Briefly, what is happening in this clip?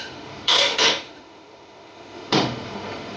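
Microwave oven turntable plate being set back into the cavity, clinking and knocking against the oven floor and the drive coupler in a series of sharp knocks.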